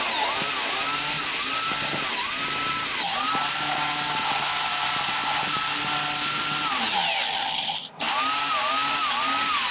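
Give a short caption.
Electric jigsaw cutting wood.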